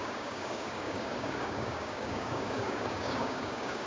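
Storm-driven harbour waves spilling over a low quay wall and sheeting across a flooded road: a steady rush of water, with wind.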